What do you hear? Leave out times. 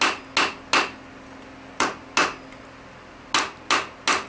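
Hand hammer striking a hot 4140 steel hammer head on an anvil.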